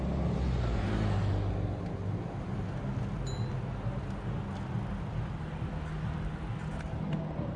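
Steady road and traffic noise heard from a moving bicycle, with a low rumble of wind and rolling on the microphone; a louder whoosh swells and fades about a second in.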